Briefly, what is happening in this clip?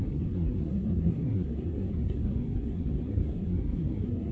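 Steady low cabin rumble of an Airbus A320-family airliner climbing out after takeoff: jet engines and airflow heard from inside the cabin at a window seat.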